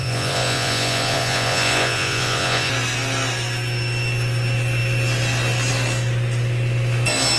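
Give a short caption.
Table saw running, its blade cutting through the wooden base and fence of a crosscut sled as the sled is pushed forward, the first cut through the sled's fence.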